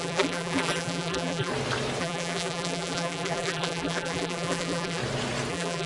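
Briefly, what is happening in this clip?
Chicken curry simmering in a pan, with soft bubbling and small pops over a steady low hum.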